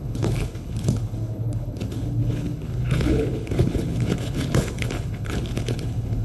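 Scissors cutting through thin plastic parcel wrapping, the plastic crinkling as it is held and cut, with a few sharp snips; the loudest snip comes about four and a half seconds in.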